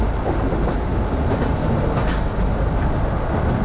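Express train running along the track, heard from aboard a moving coach: a steady rumble of wheels on rails with a few sharp clicks.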